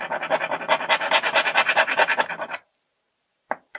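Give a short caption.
Rapid scrubbing strokes on the open steel case of an old mortise door lock, cleaning off dirt and rust.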